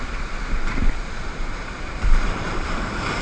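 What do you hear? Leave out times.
Ocean surf washing ashore, with wind rumbling on the microphone and a few brief knocks of handling.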